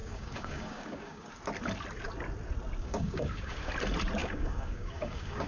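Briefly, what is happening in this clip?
Steady low rumble of wind and water around a small fishing boat, with scattered light knocks and clicks.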